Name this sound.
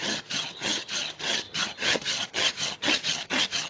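hand saw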